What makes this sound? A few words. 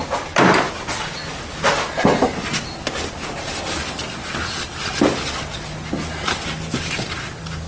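spray can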